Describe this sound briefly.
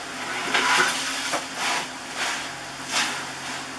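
Baked loaves being unloaded from a wood-fired oven: a metal peel scrapes along the hearth, with irregular knocks and clatters as loaves are lifted out and handled.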